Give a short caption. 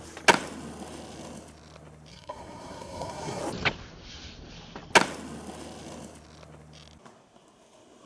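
Skateboard wheels rolling on concrete, with several sharp clacks of the board striking the ground.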